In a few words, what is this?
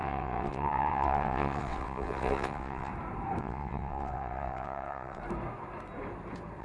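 tyre squeal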